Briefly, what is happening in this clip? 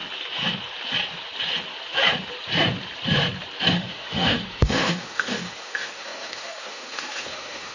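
Plastic cap of a rainwater filter being twisted back on by hand.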